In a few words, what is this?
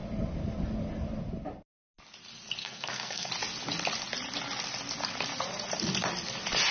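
frying fish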